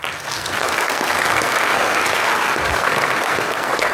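Audience applauding, starting suddenly and building to a steady clapping within the first second.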